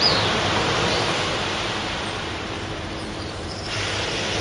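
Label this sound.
surf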